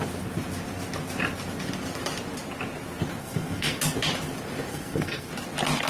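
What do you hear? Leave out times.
A small screwdriver working screws out of a laptop's plastic bottom case: scattered light clicks and ticks, some in quick clusters of two or three, as the tip seats in the screw heads and the screws turn and come free.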